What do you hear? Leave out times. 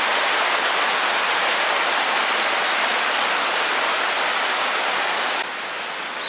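Steady rush of water with no pitch or rhythm to it.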